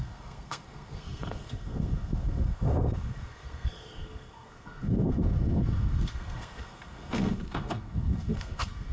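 Handling noise from a handheld camera being moved around the open cabin: irregular low rumbling bumps, with a few sharp clicks and knocks, the loudest click about three-quarters of the way in.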